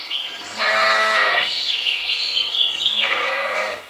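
A sheep bleating twice, each bleat under a second long and about two seconds apart.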